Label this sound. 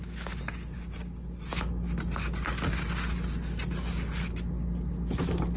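paper envelope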